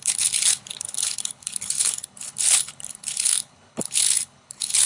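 Fingers scratching and rubbing close to the microphone, standing in for a scalp massage: a run of short, scratchy strokes, roughly one every three quarters of a second.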